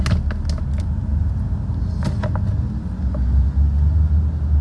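Crackling and crinkling from a plastic bag of crisp melinjo crackers being handled and a cracker picked out, in short clusters of clicks just after the start and again about two seconds in. A steady low rumble runs underneath.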